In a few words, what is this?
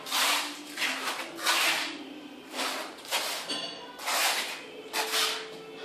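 trowel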